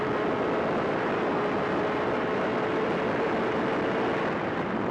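Superkart's 250cc twin-cylinder two-stroke VM engine running at high revs along the straight, heard from an onboard camera. The note holds steady, then eases off near the end.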